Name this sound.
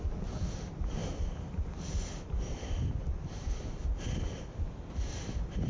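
breathing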